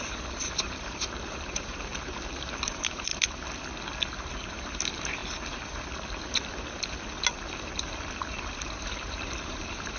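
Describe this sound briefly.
Cooked brown crab shell and claw cracking and crunching as they are bitten and chewed, with irregular sharp cracks.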